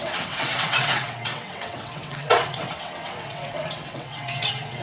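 Kitchen clatter of dishes and utensils being handled, with one sharp knock about halfway through and lighter clicks near the end, over a steady low hum.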